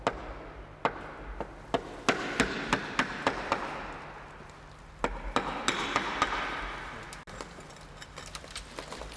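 Hammer tapping a chisel to chip ceramic wall tiles loose from their mortar bed: single sharp knocks, then two stretches of fast tapping over a gritty grating noise.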